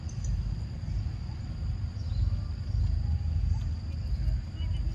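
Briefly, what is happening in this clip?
Insects chirring steadily at one high pitch, over a continuous low rumble like wind on the microphone, with a couple of faint ticks.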